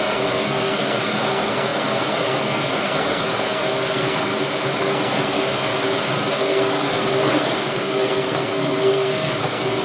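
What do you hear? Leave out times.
Homemade 40 W CO2 laser cutter running a job: a steady rushing of air from its fans and air assist, with a few constant whining tones over it.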